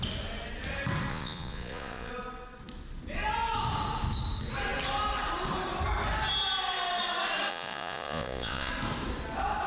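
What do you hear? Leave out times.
Indoor volleyball rally sounds in a large, echoing gym: the ball being hit and striking the floor in sharp thuds, with players and spectators calling and shouting almost all the way through.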